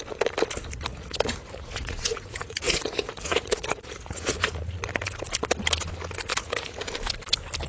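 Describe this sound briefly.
Close-miked wet chewing and lip-smacking of saucy fried rice eaten by hand, with squelches of fingers mixing the gravy-soaked rice: a dense, continuous run of small clicks and squishes.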